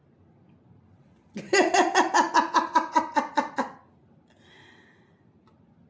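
A woman laughing out loud: a burst of about a dozen quick, evenly spaced "ha" pulses lasting a little over two seconds, starting about one and a half seconds in.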